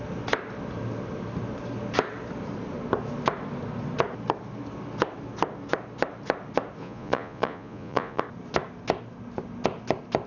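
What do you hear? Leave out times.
Chinese cleaver chopping onions on a cutting board.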